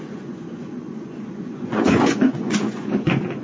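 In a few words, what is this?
cat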